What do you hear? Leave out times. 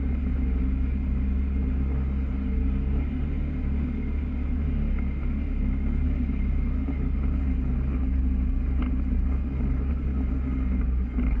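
Polaris ATV engine running steadily as the quad drives over rough grassy ground.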